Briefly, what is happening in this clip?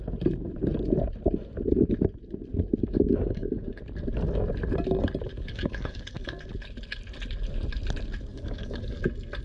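Muffled water sound heard by a camera underwater: sloshing and gurgling that rises and falls irregularly, with scattered small clicks and knocks.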